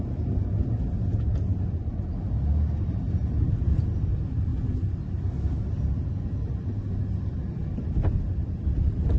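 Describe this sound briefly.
Tipper truck's diesel engine and tyres giving a steady low drone while it cruises along the road, with a few faint ticks.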